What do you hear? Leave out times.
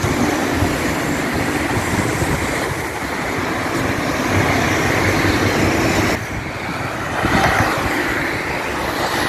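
Road traffic noise: steady tyre and wind noise from a moving car, with other vehicles going by, swelling and easing.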